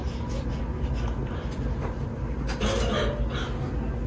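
Steady low room hum, with a brief soft breathy rustle about three seconds in from a baby stirring on a bed.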